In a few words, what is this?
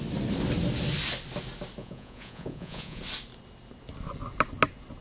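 handling noise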